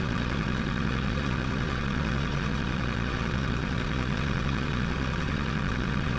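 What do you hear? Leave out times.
Bobcat S570 skid steer's diesel engine idling steadily, heard up close from beside the engine bay.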